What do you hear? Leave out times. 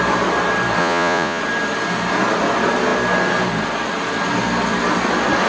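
Hoover Junior U1012 upright vacuum cleaner running steadily: a continuous rush of air with a thin, steady high whine from the motor.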